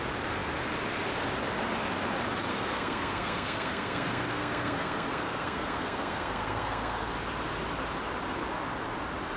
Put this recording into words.
a streetworker cleaning the street with a broom, traffic passing by, in the distance a heavy street construction going on, soundmap international, social ambiences/ listen to the people - in & outdoor nearfield recordings